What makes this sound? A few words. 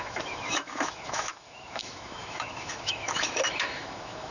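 handling noise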